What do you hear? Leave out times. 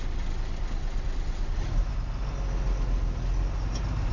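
Truck engine running steadily on the move, heard from inside the cab along with road noise.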